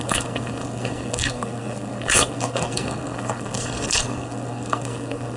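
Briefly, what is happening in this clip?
Close-up eating sounds of raw deep-sea shrimp taken by hand.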